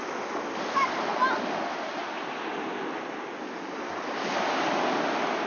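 Small sea waves breaking and washing up the beach, a steady surf that swells about four and a half seconds in as a wave comes in. Two short high-pitched cries cut in about a second in.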